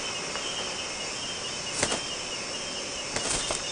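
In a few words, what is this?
insects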